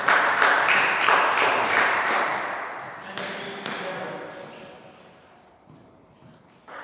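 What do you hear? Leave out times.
Table tennis rally: the ball gives sharp clicks off the bats and the table, each one ringing in a large hall.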